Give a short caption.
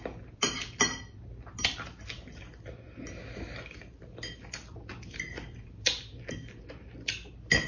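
Close-up chewing and wet mouth sounds of a person eating fried fish, with scattered small clicks and smacks and now and then a fork clinking on a plate.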